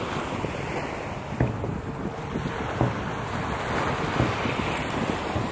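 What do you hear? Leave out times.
Sea waves washing and wind buffeting the microphone, a steady rushing noise.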